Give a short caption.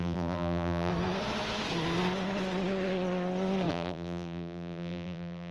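Toyota Corolla WRC rally car's turbocharged four-cylinder engine running hard at high revs, with gravel spraying under the sliding tyres.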